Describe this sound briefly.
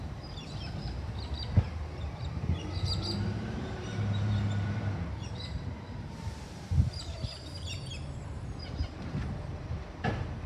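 Small birds chirping in short, repeated bursts over steady outdoor background noise.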